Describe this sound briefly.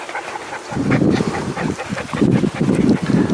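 A dog close by, making sounds in several short bursts.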